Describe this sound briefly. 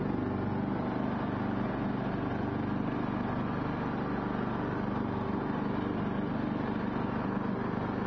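Murray riding lawn mower's engine running steadily while the mower drives across the lawn cutting grass.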